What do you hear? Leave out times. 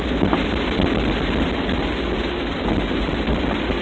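Rain falling on a car's windshield and body, heard from inside the cabin while driving, with the tyres on the wet road and the engine running underneath as one steady hiss and rumble.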